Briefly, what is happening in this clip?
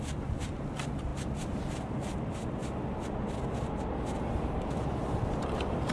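A small ground firework burning with a steady fizzing hiss and many irregular sharp crackles and pops.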